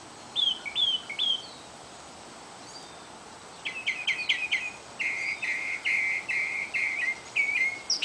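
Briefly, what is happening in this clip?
Northern mockingbird singing: a string of varied phrases, each a quick run of repeated chirps, with short pauses between them and a few single sharp notes later on.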